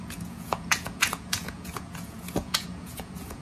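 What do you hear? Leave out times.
A tarot deck being shuffled overhand by hand.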